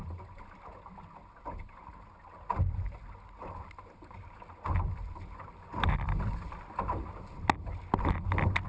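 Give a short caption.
Choppy waves slapping and splashing against a wooden canoe's hull while it is paddled through rough, windy water, with wind buffeting the camera microphone.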